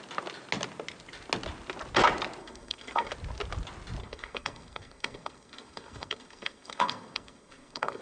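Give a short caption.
Sharp percussive hits at irregular intervals, made at a concrete building wall and picked up from across an open lot.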